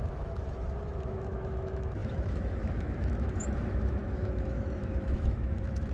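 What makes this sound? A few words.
rain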